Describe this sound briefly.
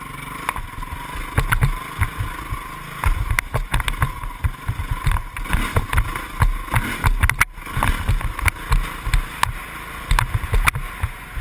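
Off-road motorcycle riding a rough, sandy dirt trail: the engine runs steadily underneath frequent knocks, jolts and rattles from the bumps.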